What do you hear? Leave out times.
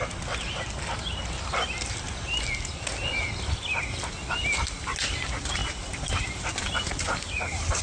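A boxer dog panting in a quick, even rhythm while walking on a leash, with scattered faint clicks and a low steady rumble underneath.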